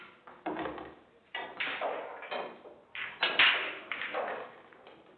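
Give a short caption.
Pool balls clicking against each other and the table in a large, echoing hall: a string of sharp clicks, each ringing briefly.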